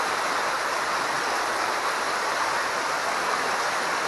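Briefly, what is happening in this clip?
River current rushing over rocks, a steady even rush with no breaks.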